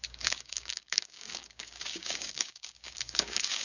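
Cellophane shrink-wrap crinkling and tearing as it is pulled off a Yu-Gi-Oh! collector's tin, in a quick, irregular run of crackles.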